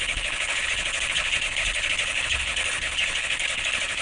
Poznan, Mateckiego Street, bathroom - attached plunger
a drain plunger sucked to the shower tray, removing it very slowly